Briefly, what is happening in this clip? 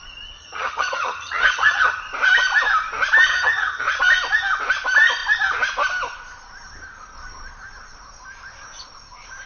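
Forest birds calling throughout.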